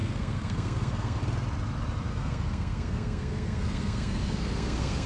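Steady street traffic, motorbike and car engines running.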